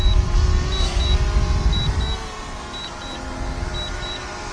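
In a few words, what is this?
drone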